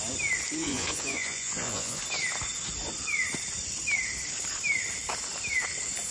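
Night-time forest animal sounds: a short, high, falling chirp repeated about once a second over a steady high insect drone, with a few light knocks.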